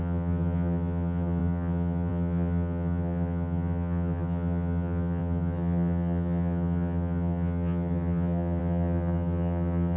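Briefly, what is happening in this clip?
Inside the passenger cabin of a 500 series Shinkansen running at speed: a steady low rumble and hum of the train, with a faint steady whine above it.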